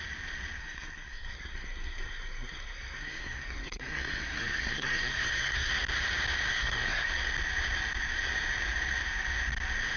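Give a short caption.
Riding a KTM 950 motorcycle: a steady rush of wind rumble over the onboard microphone, with the engine faintly rising in pitch now and then under it.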